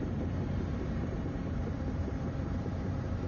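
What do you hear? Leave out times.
Diesel engine of heavy tracked construction machinery running: a deep, steady drone with a fast, even pulsing.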